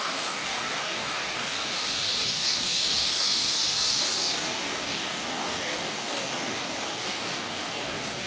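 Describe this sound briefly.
Floodwater of a swollen, muddy mountain river rushing in a steady, dense torrent.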